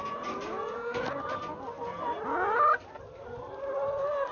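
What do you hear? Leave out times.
A large flock of free-range egg-laying hens clucking and calling over one another.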